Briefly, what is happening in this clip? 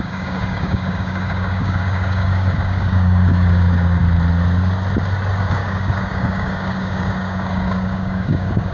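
Kubota DC-70 combine harvester's diesel engine running steadily as it harvests rice, a low even hum.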